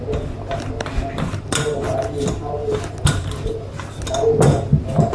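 Rolling pin rolling out pizza dough on a floured granite countertop: faint rolling with a few light clicks and knocks as the pin moves over the dough and stone.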